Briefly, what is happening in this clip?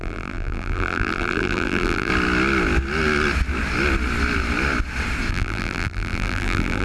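Yamaha motocross bike's engine heard from on board, revving up and down repeatedly as it is ridden hard, with a few short lulls, under heavy wind buffeting on the microphone.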